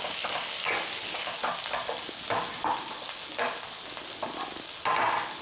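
Chicken pieces, green pepper and onion curry paste sizzling in a nonstick frying pan, stirred with a wooden spatula that scrapes and knocks against the pan several times, with a longer scrape about five seconds in.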